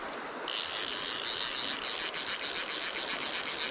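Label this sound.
fishing reel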